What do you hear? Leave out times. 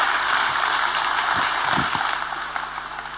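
Audience applauding: many hands clapping.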